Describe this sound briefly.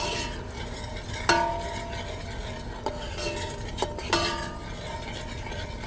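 A metal ladle stirring blended tomato purée in a stainless steel pot, clinking against the pot several times with short ringing tones, over a steady low sizzle of the tomato frying in butter and ginger-garlic paste.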